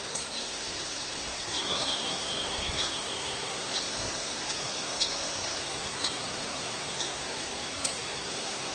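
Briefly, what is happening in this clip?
Songbirds calling over a faint, steady outdoor hiss.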